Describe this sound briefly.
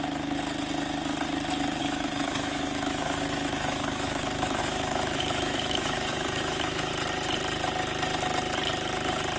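Restored prewar Mamod/Hobbies SE3 toy steam engine running steadily under steam on its first steaming, its oscillating brass cylinder chuffing in a fast, even rhythm with a constant steam hiss.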